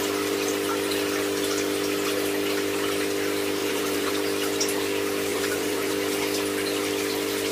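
Aquarium filter pump running: a steady electric hum with water trickling and dripping, flecked with tiny ticks.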